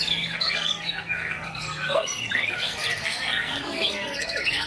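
White-rumped shamas singing in a contest chorus: many birds at once, with overlapping loud whistles, sweeping notes, rapid trills and harsh squawky calls.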